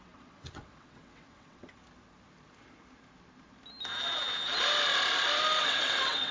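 Cordless drill-driver with a socket bit screwing a metal stud into a rubber shoe sole. After a couple of light clicks, the drill runs for about two and a half seconds, its pitch dipping and rising, then stops suddenly.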